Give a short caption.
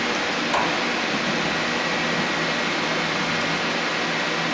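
Okuma Howa 2SP-V5 CNC vertical turning center running with a steady hum.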